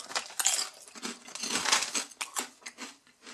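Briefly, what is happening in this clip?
Cauldron-cooked (kettle-style) potato chips being bitten and chewed: super crunchy, with irregular crackling crunches throughout.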